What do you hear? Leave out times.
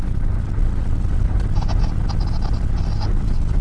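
Loud, steady low rumble of road and wind noise inside a moving car's cabin.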